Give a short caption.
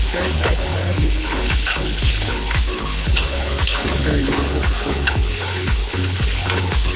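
Pieces of seasoned goat meat sizzling and frying in hot curry oil in an aluminium pressure-cooker pot, stirred with a wooden spoon. A steady sizzle runs throughout, with scattered sharp knocks and scrapes of the spoon against the pot.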